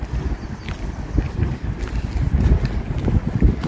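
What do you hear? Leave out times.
Wind buffeting the microphone, heard as an uneven low rumble.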